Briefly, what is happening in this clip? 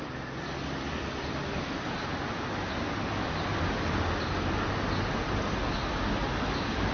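Steady street traffic noise where trams run.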